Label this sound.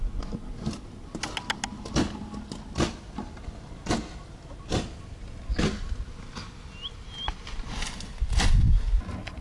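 knocks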